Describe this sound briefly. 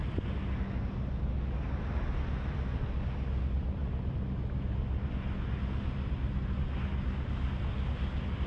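Harbour ferry under way: a steady low engine drone with water rushing along the hull.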